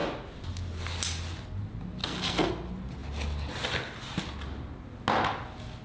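Wooden 2x4 boards being handled and set down, with about five knocks and clunks of wood on wood or on the floor; the loudest come shortly after the start and near the end.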